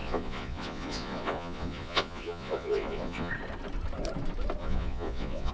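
Penned quail calling: soft clucks and short chirps one after another, with a few sharp clicks among them.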